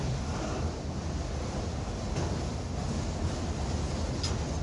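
Autorack freight cars rolling past: a steady rumble of steel wheels on rail, with a few sharp clicks, the sharpest near the end.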